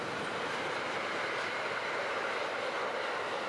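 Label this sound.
freight train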